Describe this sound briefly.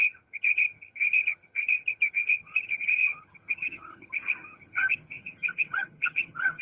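Female common quail giving the 'kirak' call, the call used to draw male quail into calling.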